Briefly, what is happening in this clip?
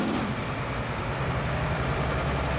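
Diesel drag truck engine running.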